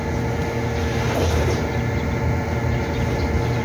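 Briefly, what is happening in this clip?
Wooden pallets knocking and clattering as they are handled.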